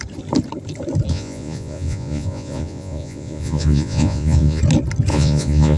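Wind buffeting a phone microphone during a bicycle ride over rough grass, with rattling clicks from the bike. The gusts are uneven and get louder about halfway through.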